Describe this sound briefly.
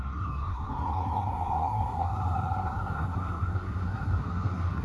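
Fire engine siren.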